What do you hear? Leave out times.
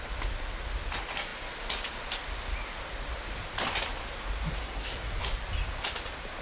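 Farmyard birds calling.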